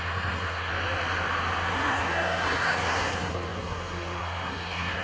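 Heavy diesel dump trucks and earthmoving machinery running, a steady low engine drone. A rushing noise swells from about a second in and cuts off suddenly a little past the middle.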